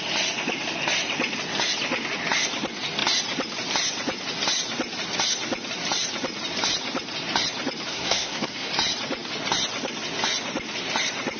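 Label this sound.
paper cup machine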